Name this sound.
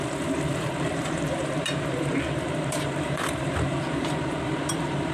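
ladle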